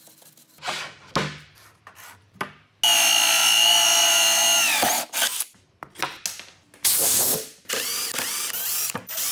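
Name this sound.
power tool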